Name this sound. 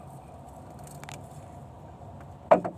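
boat hull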